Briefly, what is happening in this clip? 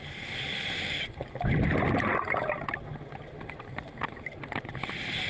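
A scuba diver breathing through a regulator underwater.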